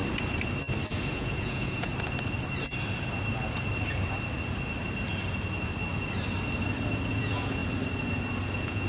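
Steady forest ambience: a constant high-pitched insect drone over an even low rumble, with a couple of faint clicks about half a second in.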